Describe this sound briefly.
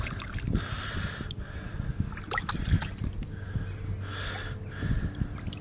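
Shallow seawater sloshing and splashing as a hand swishes a small paste pot back and forth to rinse it, in irregular short splashes.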